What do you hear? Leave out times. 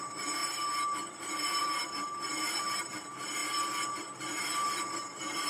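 Lathe tool cutting a cast iron truck brake drum, a harsh metallic scraping with several steady high ringing tones.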